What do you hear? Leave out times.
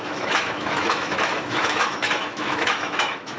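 Longwall shearer working at an underground coal face: a continuous clatter of irregular knocks and rattles over a steady machine hum.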